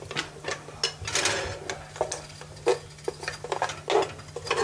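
Metal spoon stirring and scraping chocolate and milk in a small enamel saucepan set in a double boiler, with irregular clinks and scrapes against the pan, over a faint steady hum.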